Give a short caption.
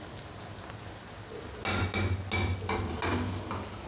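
Masala sizzling in a non-stick wok.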